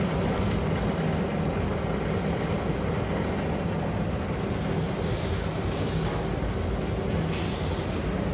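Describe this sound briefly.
Hardboard production line machinery running steadily, a constant low hum and rumble, with short hisses now and then.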